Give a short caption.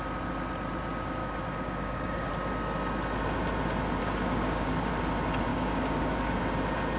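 Case IH 7210 Magnum tractor's six-cylinder turbo-diesel engine idling steadily.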